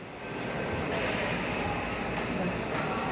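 Steady din of an indoor ice rink with faint chatter of voices in it, starting abruptly just after the beginning.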